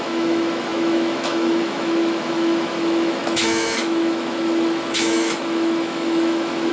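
TIG welding torch tacking stainless steel sheet: two short, buzzing arc strikes, each about half a second, about three and a half seconds in and again a second and a half later, over a steady pulsing hum.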